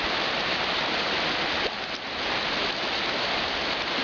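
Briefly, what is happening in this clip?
Fast-flowing river rushing over its stony bed: a steady, even hiss of water.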